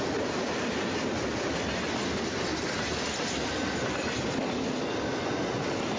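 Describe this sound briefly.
Freight train cars rolling past close by: a steady, unbroken rumble and clatter of steel wheels on the rails as hoppers, tank cars and boxcars go by.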